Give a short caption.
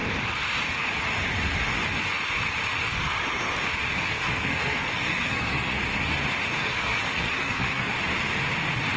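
Loud, steady rush of freefall wind blasting over a GoPro's microphone, with a churning low rumble.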